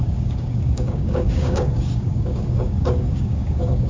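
Pen writing numbers on the plastic face of an M16 plotting board: faint, irregular light ticks over a low steady hum.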